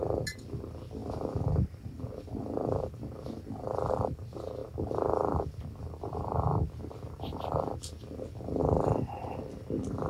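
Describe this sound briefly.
Domestic cat purring while being petted.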